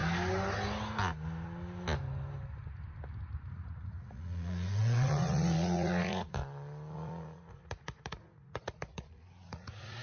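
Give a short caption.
Several cars in turn accelerating hard away, each engine revving up with a rising pitch that drops back at each gear change.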